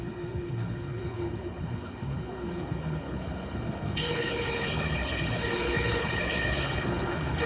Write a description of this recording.
At U Pankstraße, crossroads Prinzenallee Badstraße. [Hi-MD-recorder Sony MZ-NH900 with external microphone Beyerdynamic MCE 82]